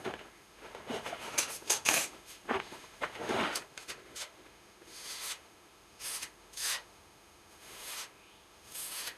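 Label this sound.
scraping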